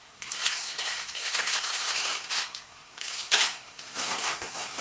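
Plastic packaging crinkling as it is handled: one long stretch of crinkling, then two shorter bursts.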